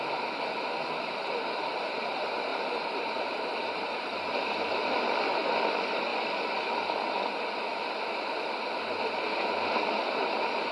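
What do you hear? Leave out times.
Shortwave radio static: a steady hiss from a Sony ICF-2001D receiver tuned to 6160 kHz AM. The noise fills the channel with no clear programme audible above it.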